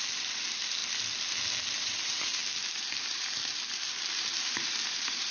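Salmon, tomatoes, onion and yellow squash sizzling in olive oil in a skillet: a steady frying hiss with a few small pops in the second half.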